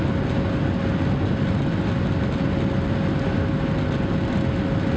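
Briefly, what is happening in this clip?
Cabin sound of a Boeing 737-800's CFM56-7B turbofan engines at takeoff thrust through the takeoff roll and liftoff: a loud, steady rumble with a steady whine over it.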